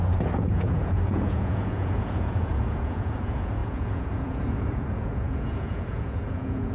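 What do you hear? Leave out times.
Gas station fuel pump filling a car.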